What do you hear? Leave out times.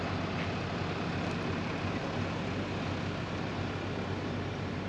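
Steady engine and running noise of a motor vehicle on the move, with a low hum under a rushing noise.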